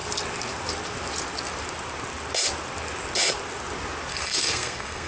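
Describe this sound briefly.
Aerosol can of Liquid Wrench penetrating oil sprayed through its straw in about six short hissing spurts onto a seized axle.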